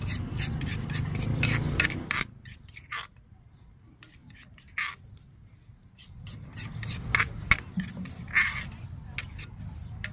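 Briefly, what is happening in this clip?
Metal spoon scraping and knocking around the inside of an earthenware papaya-salad mortar as the salad is scooped out.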